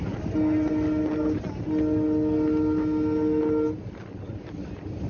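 Diesel locomotive's air horn heard from inside the cab, sounded twice: a short blast of about a second, then a longer blast of about two seconds. The chord cuts off sharply, over the steady rumble of the engine and the wheels running on the rails.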